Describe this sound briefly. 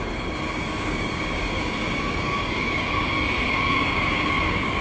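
A train running on rails: a steady rumble with a thin high whine over it that swells and fades a few times.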